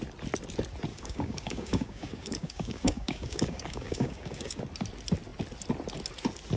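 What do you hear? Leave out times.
Horse hooves clip-clopping on a packed dirt road as the horse is ridden.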